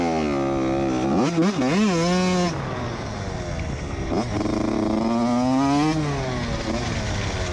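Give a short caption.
Yamaha dirt bike engine revving up and down repeatedly while ridden, the pitch rising and falling with each twist of the throttle.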